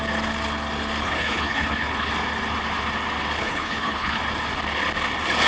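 Trail bike engine running steadily under way on a dirt track, with wind and riding noise on the helmet-mounted microphone.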